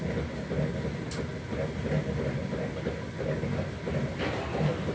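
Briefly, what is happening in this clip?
A steady low rumbling noise with a faint thin hum above it, broken by a few short sharp clicks.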